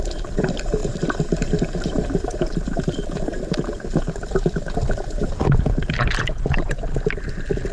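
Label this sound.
water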